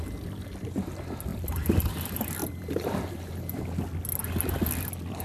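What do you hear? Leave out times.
Yamaha FX HO WaveRunner jet ski engine idling with a steady low hum, with gusts of wind buffeting the microphone.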